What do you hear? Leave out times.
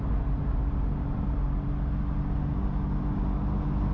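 Supercharged Toyota Altezza's 1G-FE inline-six pulling on the road, heard from inside the cabin.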